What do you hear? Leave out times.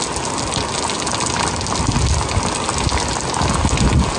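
Heavy rain falling steadily, with close drops ticking and a gushing run of water.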